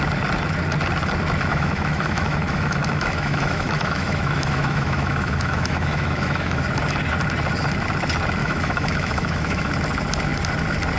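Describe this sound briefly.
Tecnam P2002 Sierra's Rotax four-cylinder engine and propeller droning steadily, heard inside the cockpit.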